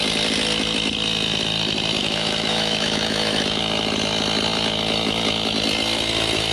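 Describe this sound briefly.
Stihl Farm Boss two-stroke chainsaw running steadily at idle.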